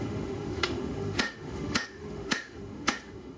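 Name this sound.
hammer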